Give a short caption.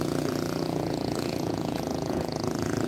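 Small motorcycle engine running steadily while riding, heard from the rider's seat, under a haze of road and wind noise.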